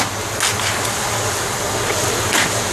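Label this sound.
bonfire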